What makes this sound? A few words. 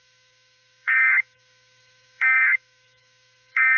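EAS tones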